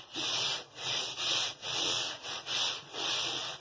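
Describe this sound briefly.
A Barbicide disinfectant wipe in a gloved hand rubbing across the top of a treatment bed in quick, repeated back-and-forth strokes, a soft hissing swish that dips briefly between strokes.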